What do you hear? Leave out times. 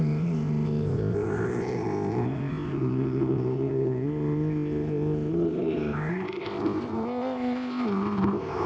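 Modified Japanese performance cars accelerating away one after another. Their engines rev up in a climbing pitch, and the pitch drops back at each gear change, several times over.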